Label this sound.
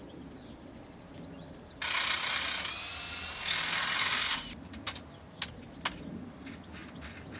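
power drill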